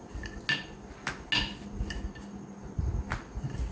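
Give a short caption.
Wooden rolling pin rolling out dough on a granite countertop: irregular light clicks and knocks as the pin and hands work the dough, over a steady low hum.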